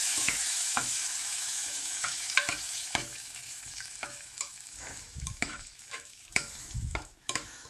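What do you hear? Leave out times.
A ghee tempering of mustard seeds, curry leaves and red chillies sizzling as it meets cooked dal in an aluminium pressure cooker.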